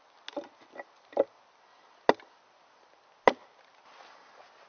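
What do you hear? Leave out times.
Heavy green-oak maul striking wooden wedges driven into the split of an ash log.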